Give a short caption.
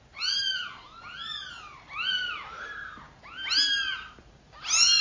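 Cats mewing.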